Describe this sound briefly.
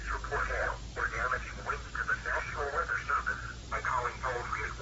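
A tinny, narrow-band voice from a tablet's small speaker reading out an Emergency Alert System tornado warning, over a steady low hum.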